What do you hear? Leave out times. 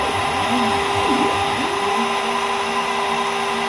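DIY CNC router cutting.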